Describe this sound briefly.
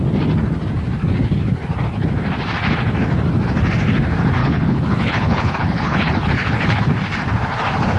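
LNER A3 Pacific steam locomotive 4472 Flying Scotsman passing close under steam: rapid three-cylinder exhaust beats over the rumble and clatter of the engine and its coaches.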